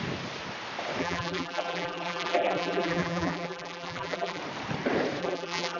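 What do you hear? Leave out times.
Wind buffeting the microphone in gusts over a steady rush of wind and choppy sea.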